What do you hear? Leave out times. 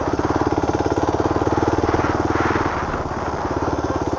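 Dirt bike engine running as the bike rides through snow, its note rising and falling with the throttle.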